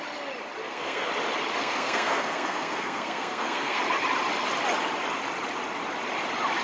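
Wave-pool surf churning and rushing around the child in the water, a steady loud wash of foam and breaking water, with faint children's voices in the din.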